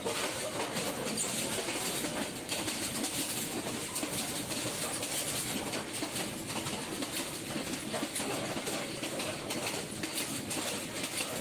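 Passenger train running, its wheels clattering steadily over the rail joints, heard from aboard a carriage.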